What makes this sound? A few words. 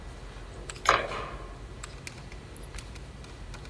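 room tone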